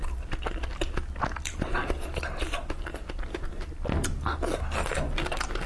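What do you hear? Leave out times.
A person biting and chewing ice cream and desserts close to a clip-on microphone, with frequent crunches and sharp mouth clicks.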